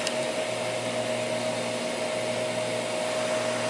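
Xerox Alto and its Diablo disk drive running with the disk pack spinning: a steady machine whir with a constant hum. There is a faint click about a quarter second in.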